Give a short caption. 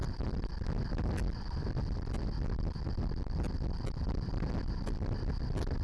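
Motorcycle riding at speed on a motorway: loud wind rumble over the microphone mixed with the engine's drone. A steady high whine and occasional brief clicks run through it.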